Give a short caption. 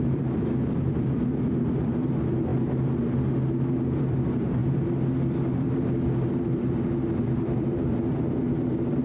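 ATR 72's Pratt & Whitney Canada PW127 turboprop engines and propellers running at taxi power, heard inside the passenger cabin: a steady drone with several held low tones.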